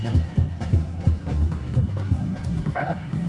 Voices and Entertainers in Central Park, New York, USA - Voices and Street Entertainers
Out of Loebs Boathouse Cafe then a brisk walk through street entertainers while catching glimpses of conversations. Mix Pre 3 + 2 Beyer lavaliers.
United States, 7 August 2018